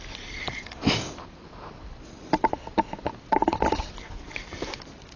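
A spinning rod and reel handled close to the microphone: a quick run of sharp clicks and knocks, loudest about three and a half seconds in. Before them come a couple of short sniffs.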